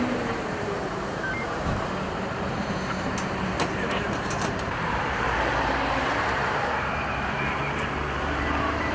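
Steady road traffic noise with a low engine hum, and a few sharp clicks about three to four seconds in.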